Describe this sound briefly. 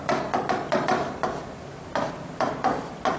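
Marker pen writing on a whiteboard: a quick, uneven run of short taps and scrapes as letters are written.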